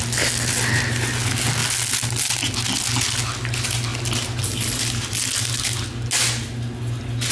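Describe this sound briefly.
A crinkly fabric puppy toy rustling and crinkling in irregular bursts as it is shaken and tugged.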